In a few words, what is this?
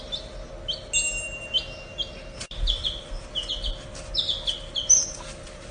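chick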